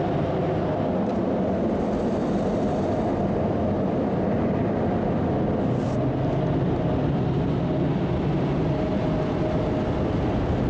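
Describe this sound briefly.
Automatic car wash air dryer blowers running, heard from inside the car: a loud, even rush of air with a faint steady hum under it.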